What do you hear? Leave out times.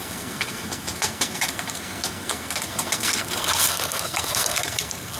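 Irregular crackling and rustling as a cat moves about: a plastic bag crinkling in a cardboard box and claws catching on a sisal cat-tree post.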